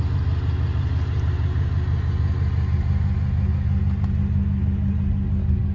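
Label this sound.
truck engine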